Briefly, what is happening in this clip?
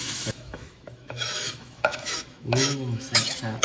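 Wet chili-lime sauce stirred and scraped in a clay mortar with a wooden pestle and a metal spoon, with scattered sharp knocks of the utensils against the clay.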